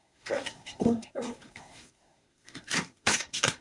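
Hands handling tarot cards close to the microphone: a string of irregular short taps, slaps and rustles, coming thicker and louder near the end.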